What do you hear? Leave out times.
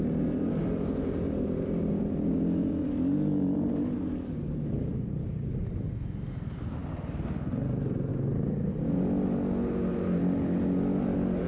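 Snowbike engine (a dirt motorcycle fitted with a track and front ski) running loudly under way, its pitch rising and falling with the throttle.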